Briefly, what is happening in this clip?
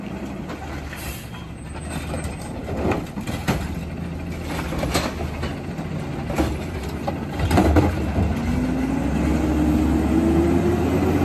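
CNG Peterbilt 320 garbage truck with an automated side-loading arm working and driving off.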